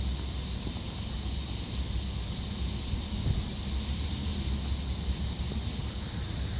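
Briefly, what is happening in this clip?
Steady, high-pitched chorus of insects, with a low rumble underneath and a few faint ticks.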